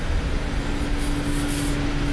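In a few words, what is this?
room tone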